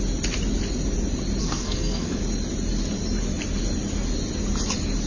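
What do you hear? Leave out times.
Steady high-pitched insect chorus over a constant low rumble, with a few short clicks scattered through it.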